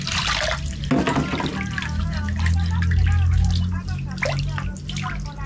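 Water poured from a plastic bowl over wet locs, splashing and dribbling down into a basin of water as the hair is rinsed, with one sharp clack about a second in.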